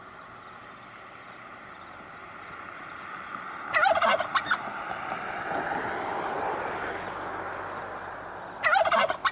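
A tom turkey gobbling twice, about five seconds apart, each gobble a quick run of rapid pulses lasting under a second. There is a steady hiss behind the calls that swells between them.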